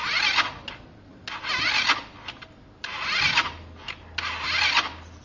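Electric starter motor of a 125cc four-stroke scooter engine, run off a car battery, whirring in short bursts about four times. It cranks the engine over sluggishly and the engine does not catch.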